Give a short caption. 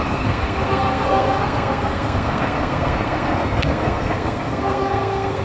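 Passenger train running away on the rails, a steady rumble of wheels on track.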